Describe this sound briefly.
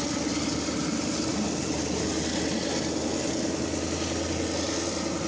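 Steady running noise of a diesel train heard from aboard while it is under way.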